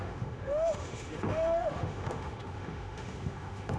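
People calling out across open water: two short shouted calls about a second apart, the second longer, over steady outdoor background noise.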